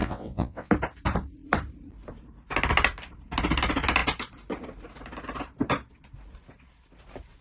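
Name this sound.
hammer and chisel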